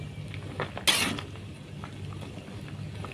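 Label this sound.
cookware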